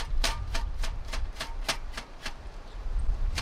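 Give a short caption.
Kitchen knife chopping carrot on a cutting board.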